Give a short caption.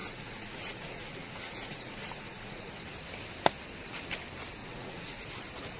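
Insects chirring in a steady, even high-pitched drone.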